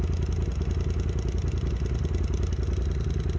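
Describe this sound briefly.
Polaris RZR side-by-side engine running steadily under load, heard from inside the cab as it climbs a dirt trail.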